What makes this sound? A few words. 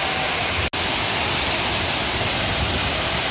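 waterfall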